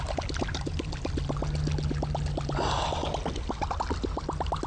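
Chopper-style topwater musky bait, a Chaos Tackle Big Mama Lil Sister, being retrieved: its spinning blade churns the surface in a rapid, even run of plops, about nine a second, with a splash about three seconds in.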